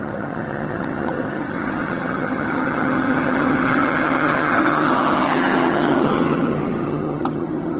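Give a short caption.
A car driving past on the street.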